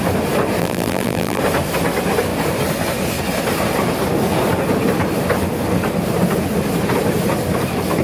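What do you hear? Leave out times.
Small forest-railway tourist train running, heard from aboard its open passenger car: a steady rumble of wheels on the rails with frequent small clicks.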